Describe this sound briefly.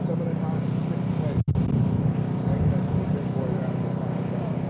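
Indistinct chatter of a gathered crowd over a steady low rumble.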